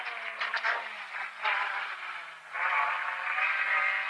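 Rally car engine heard from inside the cabin, its revs falling steadily for a couple of seconds, then dipping and picking up again nearly three seconds in as the car is driven through a bend.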